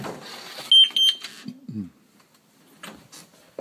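Security alarm keypad giving two short, high-pitched beeps in quick succession.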